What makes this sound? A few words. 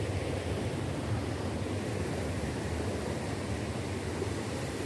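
waterfall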